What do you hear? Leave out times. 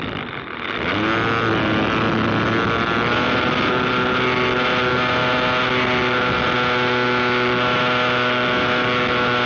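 Aircraft engine running at a steady pitch.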